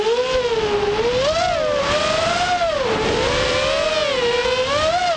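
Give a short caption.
Racing quadcopter's four Cobra 2206 2100KV brushless motors and propellers whining close up, the pitch constantly rising and falling as the throttle is worked through fast turns.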